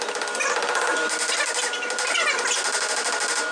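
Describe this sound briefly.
Hammer striking red-hot steel on an anvil in several quick bursts of blows, with a high metallic ring from the anvil.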